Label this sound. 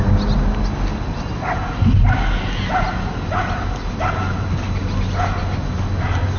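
dog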